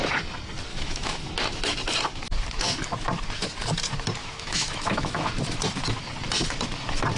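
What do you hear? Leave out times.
Machete chopping wooden sticks against a log.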